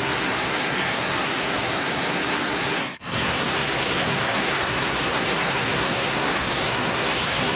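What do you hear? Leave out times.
Water from a tiered stone fountain's swan spouts splashing steadily into its basin, a continuous even rush broken by four brief dropouts.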